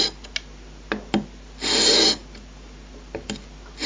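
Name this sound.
waterstone honing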